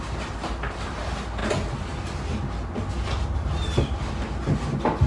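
A few faint knocks and clicks of kitchen items being handled while ingredients are gathered, with a brief high squeak about four seconds in.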